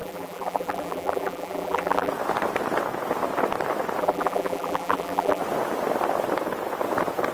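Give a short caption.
Steady road and traffic noise of a vehicle moving through city streets, an even rushing sound that swells slightly now and then, with some wind on the microphone.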